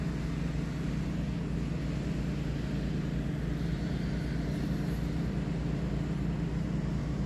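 A steady low mechanical hum with several held low tones over a constant noise floor, unchanging throughout.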